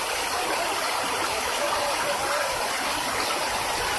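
Ornamental fountain's water jets spraying and splashing steadily into the pool, a continuous hiss and patter of falling water.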